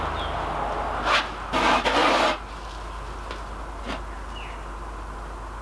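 A wooden moulding flask packed with rammed green sand scraping and sliding on a plywood board as it is shifted and lifted. There is a sharp knock about one and a half seconds in and a louder half-second scrape just after, then a few light taps.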